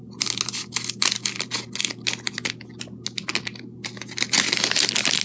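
A plastic Lego minifigure blind bag being handled and torn open, with scattered crackles of the plastic building to a dense burst of crinkling near the end.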